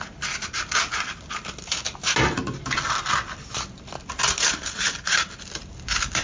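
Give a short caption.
Cardboard scraping and rustling as a cut cardboard wing is pushed through a slit in a flattened toilet-paper roll: a run of short, irregular scratches and clicks.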